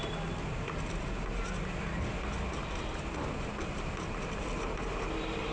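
Soldering iron tip working over the solder pads of a circuit board, cleaning them: a few faint taps and clicks over a steady low hum.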